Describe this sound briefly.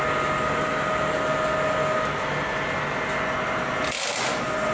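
Lodge & Shipley 26" x 144" engine lathe running, a steady machine hum with gear whine whose tones drop out and come back. Three sharp clicks, spread through the stretch, come as the apron levers are thrown.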